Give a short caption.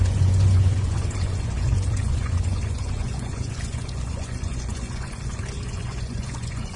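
Water trickling steadily.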